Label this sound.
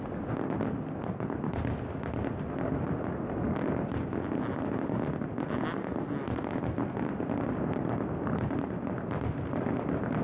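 fireworks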